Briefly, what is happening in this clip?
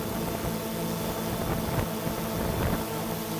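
Quadcopter drone's motors and propellers buzzing steadily, with heavy wind buffeting the onboard microphone.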